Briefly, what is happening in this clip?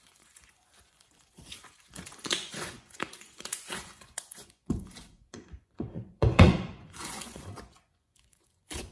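Hands squishing, kneading and poking a large mass of glossy slime, giving irregular wet squelches, crackles and pops.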